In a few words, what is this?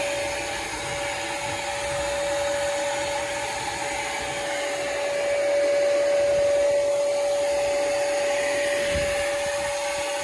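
vacuum cleaner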